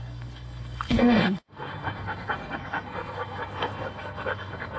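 A husky-type dog panting fast and rhythmically, starting about two seconds in. About a second in there is a brief loud sound.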